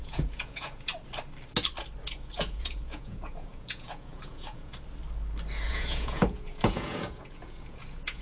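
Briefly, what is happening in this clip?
Close-miked eating of beef seaweed soup: many quick, wet smacking clicks of chewing.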